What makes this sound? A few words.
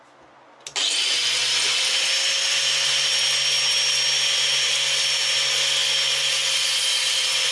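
mitre saw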